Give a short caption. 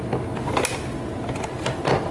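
Plastic snap clips of a Lenovo Z580 laptop's palm rest cover clicking and popping loose as the cover is pried off by hand: irregular sharp clicks, with a handful of louder snaps.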